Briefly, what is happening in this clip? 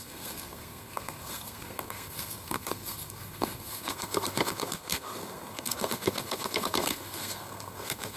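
Stone flake sawing and scoring around a peeled hardwood arrow shaft to cut it to length.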